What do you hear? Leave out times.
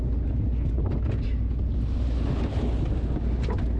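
Wind buffeting the microphone over the steady low drone of a small fishing boat's engine, with a few light clicks and knocks scattered through.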